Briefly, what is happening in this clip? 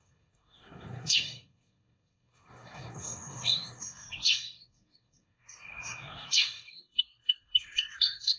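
Cucak kuricang (black-headed bulbul) calling.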